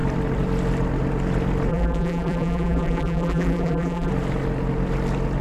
Jezioro Wdzydze - Rejs
Dźwięk nagrany podczas Rejsu w ramach projektu : "Dźwiękohistorie. Badania nad pamięcią dźwiękową Kaszubów".
Wdzydze Kiszewskie, Poland, 13 June, 14:54